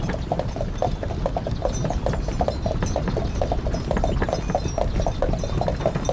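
Horses' hooves clip-clopping at a walk, a steady run of several hoofbeats a second.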